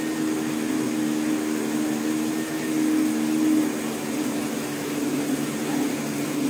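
High-powered countertop blender motor running steadily under load, churning a thick vegetable and garlic mash into a uniform paste.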